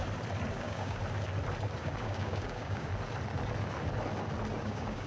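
Two old truck tyres being dragged by draft horses over a dirt track, giving a steady scraping, grinding rumble.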